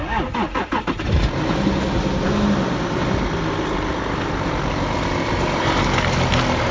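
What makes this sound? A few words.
car engine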